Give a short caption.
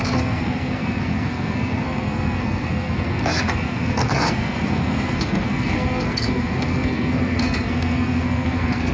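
Hyundai Robex crawler excavator's diesel engine running steadily with a constant hum.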